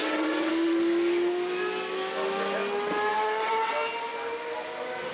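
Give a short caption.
Single-seater racing cars lapping, their engines climbing in pitch gear after gear and dropping back at each upshift. Several cars are heard at once as they pass and fade.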